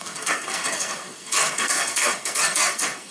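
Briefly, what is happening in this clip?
Metal clicking and rattling at a wire dog crate, as a dog outside it noses and paws at the crate's door.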